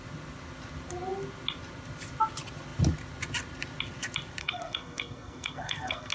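Keypad of a Sony Ericsson K660 mobile phone being pressed: a run of small plastic key clicks, two or three a second, each with a short key beep, starting about halfway through as digits are typed to test the keys. A single low thump just before the presses begin.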